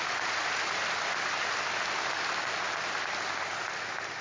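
Large seated audience applauding, an even spread of many hands clapping that tapers off near the end.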